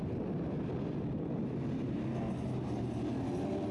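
Autocross super buggy engines running hard on a dirt track, with a dense low rumble and an engine note rising in pitch from about halfway through.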